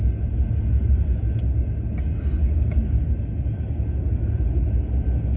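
Low, steady rumble of a double-stack intermodal freight train rolling through a level crossing, heard from inside a car stopped at the crossing.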